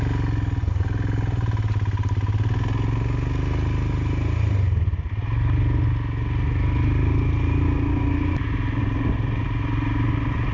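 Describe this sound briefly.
Royal Enfield Himalayan 411's single-cylinder engine running as the motorcycle rides over a wet, rutted gravel road.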